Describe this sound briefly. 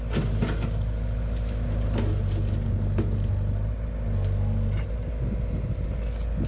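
Caterpillar excavator's diesel engine running steadily under load while its boom pushes into a tree, with branches cracking and snapping irregularly throughout.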